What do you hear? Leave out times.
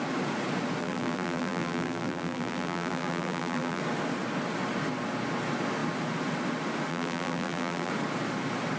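Steady, loud industrial plant noise: an even, unbroken noise with a faint steady hum and no change in level.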